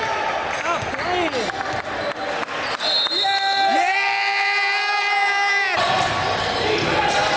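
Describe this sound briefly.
A basketball bouncing on a hardwood gym floor during play, with voices and shouts echoing around the large hall.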